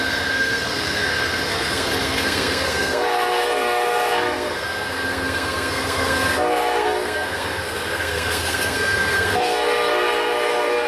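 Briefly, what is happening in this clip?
Horn of a passing Amtrak GE Genesis diesel locomotive sounding a series of blasts.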